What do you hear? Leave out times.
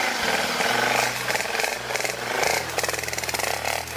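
BMW F650 GS Dakar's single-cylinder engine running at low revs, its note shifting a few times as the motorcycle rides through a shallow ford.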